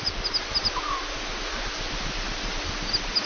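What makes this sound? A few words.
outdoor ambience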